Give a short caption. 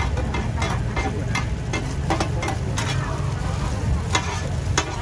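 Egg and mussel batter sizzling and frying in hot oil on a large flat wok. Metal spatulas scrape and clink against the pan many times as the pancake is pushed and turned.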